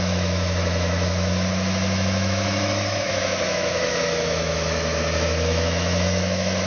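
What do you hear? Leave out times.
Pickup truck engine running at a steady raised speed.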